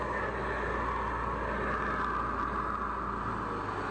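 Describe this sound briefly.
13-horsepower engine-driven high-pressure sewer jetter running steadily under load, its engine note mixed with the hiss of the pump and jet.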